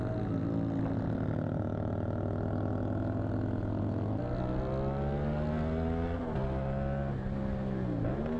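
CFMOTO 450SR parallel-twin engine running under way, heard from the rider's seat. Its note steps up in pitch a little before halfway, then twice near the end drops sharply and picks up again.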